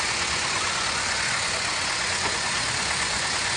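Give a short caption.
Small narrow-gauge diesel locomotive's engine idling steadily while the loco sits on a hand-pushed turntable, with a few short sharp knocks.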